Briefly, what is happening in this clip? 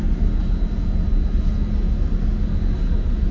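Steady low drone of a ferry underway, heard inside the ship, with a faint high whine held throughout.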